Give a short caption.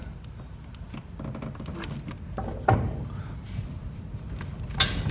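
Sporadic light metallic clanks and knocks as the hoisted engine is pushed and shifted into the engine bay.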